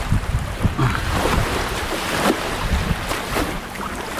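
Wind buffeting the microphone as an uneven low rumble, over the wash of shallow water along the shore, with a few short knocks from handling.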